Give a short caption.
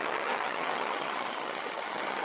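Small sea waves breaking and washing up a sandy shore.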